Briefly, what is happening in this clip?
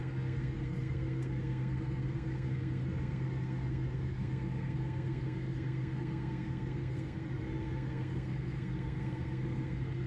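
Steady cabin drone of a Boeing 787-8 with its GE GEnx-1B engines idling while it holds before takeoff: a constant low hum with fainter steady whine tones above it.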